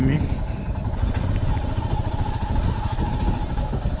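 Motorcycle engine running as the bike is ridden slowly along the road, heard from the rider's position as a steady low rumble with road and wind noise.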